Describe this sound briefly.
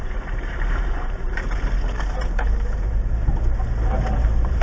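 Jeep Wrangler Rubicon crawling slowly over a rutted dirt trail: a steady low rumble of engine and tyres, picked up by a dashcam inside the cab.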